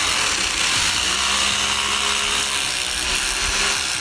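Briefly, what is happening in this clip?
An electric power tool grinding into cantera stone.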